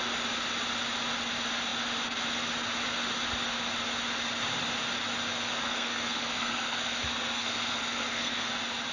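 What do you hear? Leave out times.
Steady hiss of steam escaping from steam locomotives standing in a locomotive shed.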